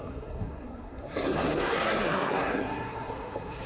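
A small wave washing in on the shore once, rising about a second in and falling away a second or so later, over a low steady rumble of wind and sea.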